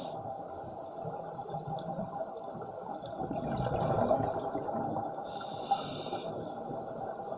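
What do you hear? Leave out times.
Scuba diver breathing through a regulator underwater.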